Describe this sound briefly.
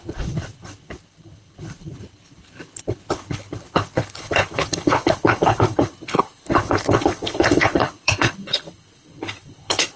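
A spatula stirring and scraping flour into a wet yogurt-and-oil batter in a glass bowl, in two long runs of quick strokes.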